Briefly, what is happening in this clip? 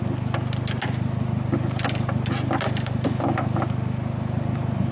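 A pickup's engine idling steadily, with a few sharp metallic clinks and rattles of the dog box latch and chain as a hound is collared.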